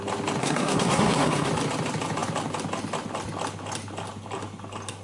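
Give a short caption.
Alfa 50 sewing machine, a 1960s Singer 15 clone with a belt-driven electric motor, sewing fabric.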